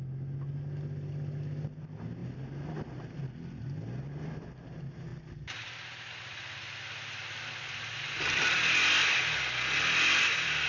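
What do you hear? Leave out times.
Off-road vehicle engines running and revving on a muddy trail, heard from inside a cab.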